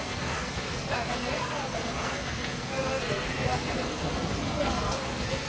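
Wooden roller coaster's lift-hill chain running steadily as a loaded train climbs, a continuous low rattle, with people talking over it.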